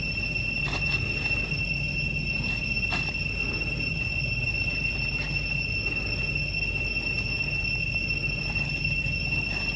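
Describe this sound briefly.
Steady high-pitched insect drone, one unbroken whine, with scattered faint clicks and rustles.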